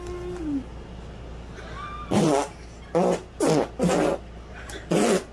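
Fake fart noises blown with the mouth against the hand and arm: about seven short buzzy raspberries in quick groups.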